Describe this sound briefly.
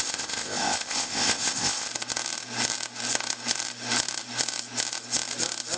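Electric arc welding on a steering shaft.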